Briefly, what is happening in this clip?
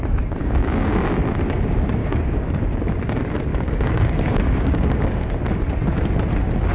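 Loud aerial firework shells exploding in a dense, continuous barrage, the bursts overlapping with no pause between them.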